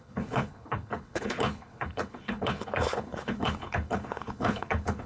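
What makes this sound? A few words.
sanding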